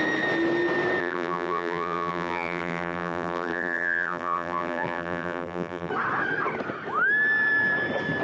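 Riders on the California Screamin' launched roller coaster screaming in long, high, held screams with shorter yelps between, over a steady rush of wind and track noise as the train accelerates out of the launch. A low whine rises in pitch over the first two seconds of the launch.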